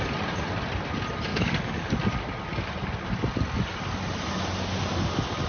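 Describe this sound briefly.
Dump truck's diesel engine running steadily while its raised tipper bed empties a load of soil and rocks.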